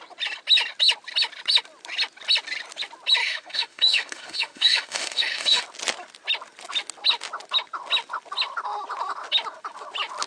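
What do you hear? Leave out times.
Partridges calling.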